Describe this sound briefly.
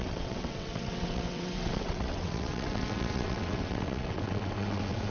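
A multirotor camera drone's propellers whirring, with wind rushing over the microphone.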